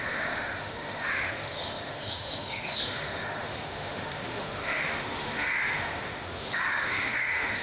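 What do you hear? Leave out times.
A flock of crows cawing faintly.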